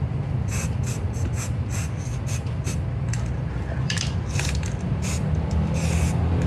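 Aerosol spray paint can giving a run of short spray bursts, a few a second, with a longer hiss a little past the middle, over a low steady hum.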